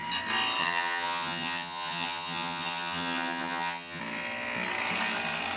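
Old table saw with a dado blade cutting a groove in a wooden board. The cut starts about half a second in, drops off briefly near four seconds, then goes on.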